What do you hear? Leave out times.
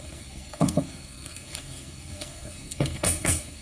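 Chef's knife chopping red pepper on a wooden cutting board.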